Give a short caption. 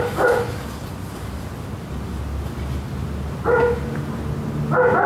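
A dog barking in quick runs.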